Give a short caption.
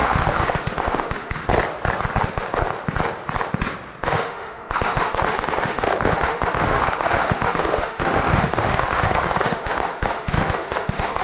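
A ground-level barrage of firecrackers going off in very rapid, dense succession, a near-continuous crackle of bangs with a few short breaks.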